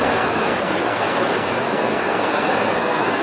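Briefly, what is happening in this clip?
Whitewater rapids rushing over rocks: a loud, steady rush of water with no let-up.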